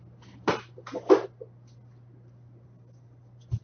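Trading cards and pack wrappers being handled on a table: a few short rustling scrapes about a second in, then a couple of light taps near the end, over a low steady hum.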